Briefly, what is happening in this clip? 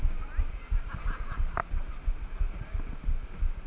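Wind buffeting a GoPro's microphone high on a building's edge: a loud, low, rapidly fluttering rumble.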